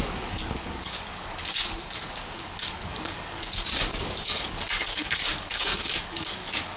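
Foil wrapper of a Topps Heritage baseball card pack being torn open by hand: irregular crinkling and tearing, busiest from about one and a half to six and a half seconds in.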